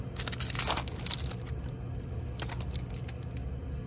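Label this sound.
foil wrapper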